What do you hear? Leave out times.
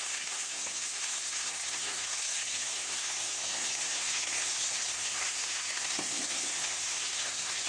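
Battered karaage pieces deep-frying in a wok of hot oil: a steady, dense sizzle and crackle of bubbling oil.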